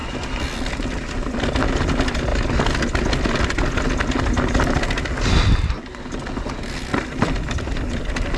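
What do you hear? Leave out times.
Riding a 2021 Mondraker Crafty Carbon R electric mountain bike down a trail.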